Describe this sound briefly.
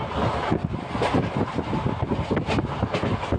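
Moving train heard from inside a carriage: a steady rumble of wheels on the rails with irregular clatter and knocks, and some wind noise.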